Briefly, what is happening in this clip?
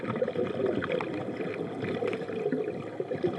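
Scuba regulator breathing heard underwater.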